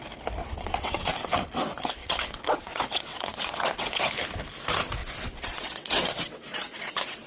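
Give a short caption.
Crinkling and irregular small clicks of hands handling a die-cast toy car close to the microphone.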